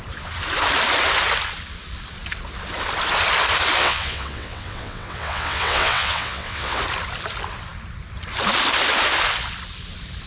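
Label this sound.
ocean waves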